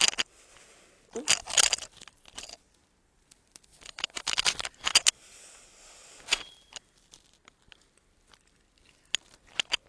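Close-miked eating of ramen noodles: slurping and wet, crackly chewing, with a metal fork clicking against the plate, in four bursts separated by softer airy slurps.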